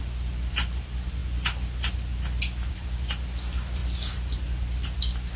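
Grooming scissors snipping through a long-haired Chihuahua's coat: faint, short, irregular snips, a few sharper ones in the first two seconds.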